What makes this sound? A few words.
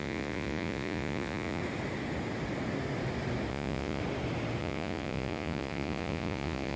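river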